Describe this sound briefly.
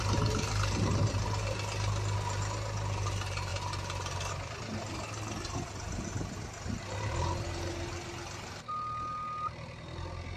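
A truck engine running with a steady low hum.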